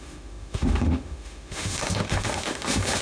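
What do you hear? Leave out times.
Handling noise from hands moving small toys on a table.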